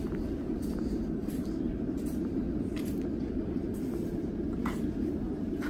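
Steady low hum of an underground light-rail station platform, with scattered faint clicks.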